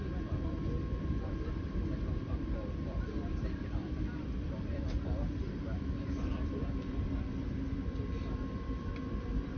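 Steady low rumble and hum inside the cabin of an Airbus A350-1000 as it taxis toward the runway, its Rolls-Royce Trent XWB engines at low thrust.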